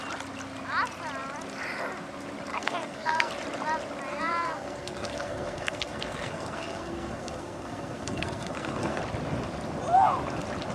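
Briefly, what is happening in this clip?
Motorboat engine droning steadily in the distance as it tows a tube.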